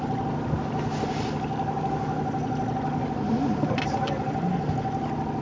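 Boat's outboard motor running steadily at trolling speed, a constant whine over a low hum, with a couple of light knocks from handling in the boat.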